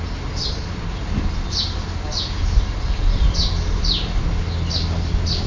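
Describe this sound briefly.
A small bird calling over and over.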